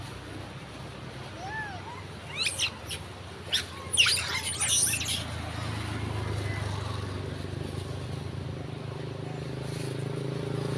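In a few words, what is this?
monkey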